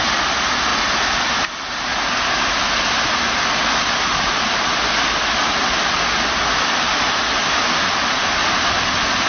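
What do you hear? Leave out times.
Loud, steady rush of fountain water spraying and falling into its basin.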